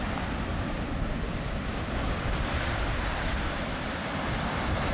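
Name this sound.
wind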